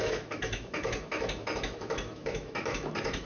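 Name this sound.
tractor engine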